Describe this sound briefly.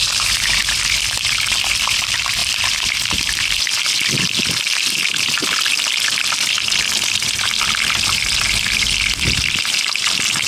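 Whole chicken sizzling in hot oil in a frying pan: a steady, dense crackle of tiny spits and pops, with a few dull low thumps.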